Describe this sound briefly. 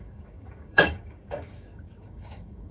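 Scattered clicks and knocks of kitchenware being handled at a counter.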